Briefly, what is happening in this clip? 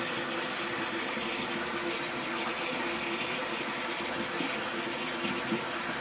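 Shower running: a steady hiss of water spraying from the showerhead and splashing over a person standing under it.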